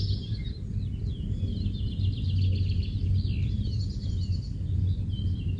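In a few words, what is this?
birds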